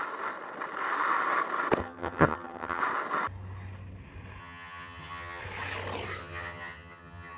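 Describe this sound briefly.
HPI WR8 Flux brushless electric RC rally car driving over block paving, its wheels rattling and scraping on the stones, heard close up from a camera on the car.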